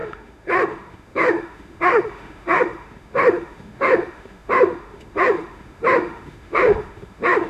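A dog barking steadily at a protection-sport helper: the guarding bark of a Schutzdienst trial, a strong, even bark about one and a half times a second without a break.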